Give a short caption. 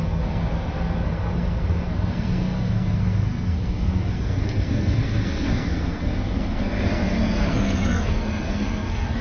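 City bus engine and passing street traffic.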